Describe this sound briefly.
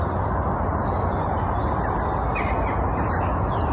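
Crows cawing again and again, short sharp calls scattered throughout, over a steady outdoor background rush.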